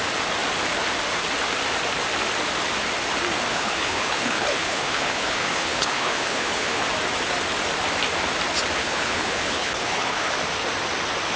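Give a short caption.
Steady rush and splash of water pouring from a rock waterfall into a pool.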